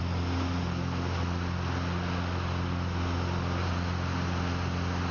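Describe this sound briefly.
Light single-engine propeller airplane's engine running steadily at takeoff power through the takeoff roll.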